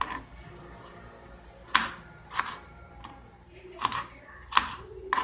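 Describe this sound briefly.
Kitchen knife dicing tomato on a wooden cutting board.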